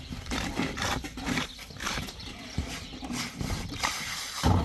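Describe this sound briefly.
Hand concrete work on a roof: wet mortar tipped out of a basin and scraped and spread with a trowel, a run of scrapes and short knocks.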